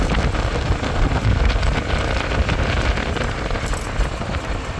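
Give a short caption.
A motorbike riding along at a steady pace, heard from the rider's position: engine and road noise under wind buffeting the microphone.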